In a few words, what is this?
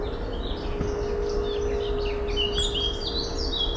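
songbird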